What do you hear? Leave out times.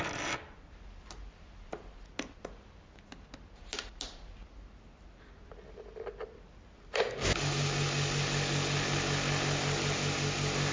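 Scattered light clicks and rustles.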